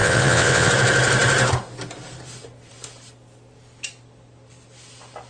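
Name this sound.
sewing machine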